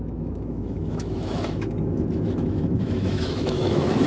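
Steady low rumble of a car's engine and tyres heard from inside the cabin while driving. Near the end a rising rustle and a few knocks as the dashboard camera is handled.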